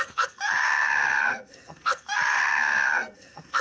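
A man's shrieking, high-pitched laughter: three long squealing peals of about a second each, with short breaths between.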